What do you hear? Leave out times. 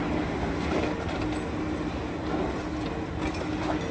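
Demolition excavator's diesel engine running steadily, with scattered clanks and crunches of concrete and metal as it breaks up the building.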